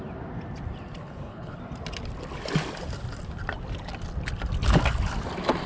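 Water sloshing and splashing around a fishing boat over a steady low rumble, with a few sharp knocks and splashes; the loudest comes about four and a half seconds in.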